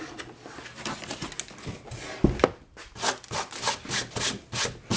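A hand rubbing and brushing over a 1994 Saab 9000's pressboard rear deck panel and its fabric covering: scratchy rubbing at first, two sharp knocks of the panel being handled about two and a half seconds in, then quick rhythmic strokes of the hand across the cloth, about two or three a second.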